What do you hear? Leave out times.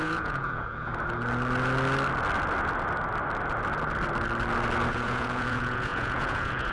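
Motorcycle engine heard from an onboard camera, with wind rush.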